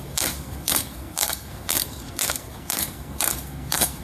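Marching cadence of a ceremonial color guard: sharp, evenly spaced beats about two a second, in quick time.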